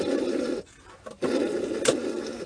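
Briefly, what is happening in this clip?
A cut-off piece of rubber balloon blown through as a makeshift reed, buzzing in many short, irregular blasts with brief gaps between them.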